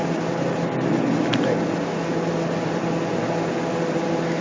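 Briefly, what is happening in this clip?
Steady low hum of room background noise.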